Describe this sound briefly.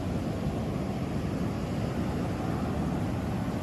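Ocean surf washing onto a sandy beach, a steady rush without pause, with wind rumbling on the microphone.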